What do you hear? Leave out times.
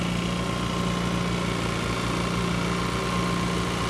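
1960 Allis-Chalmers D14's four-cylinder gasoline engine running steadily at an even speed. A single sharp click is heard late on.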